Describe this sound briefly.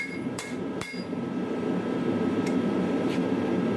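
Hammer striking hot steel on an anvil while forging a knife.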